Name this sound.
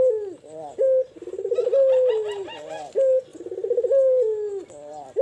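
dove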